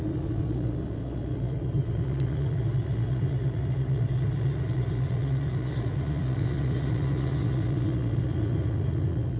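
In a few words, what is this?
car engine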